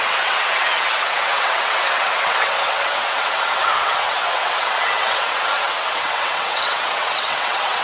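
Steady outdoor background hiss, with a few faint, brief bird chirps scattered through it.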